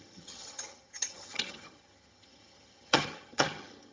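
A few faint clicks and taps, then two sharper knocks about half a second apart near the end.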